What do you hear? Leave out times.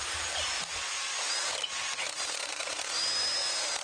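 Cordless drill boring a hole through a steel box-section bar clamped in a vice, running steadily and easing off briefly a couple of times.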